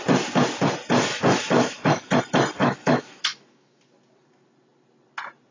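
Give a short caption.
A single sharp knock.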